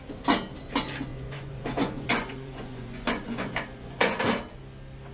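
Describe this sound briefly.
Irregular metallic clinks and knocks of a hand wrench working bolts on a steel lathe bed, with loose bolts and tools set down on the metal.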